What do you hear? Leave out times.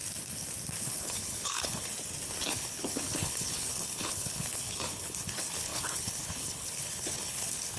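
Meat sizzling on the grate of a small tabletop grill, a steady hiss with a few sharp pops and clicks scattered through it.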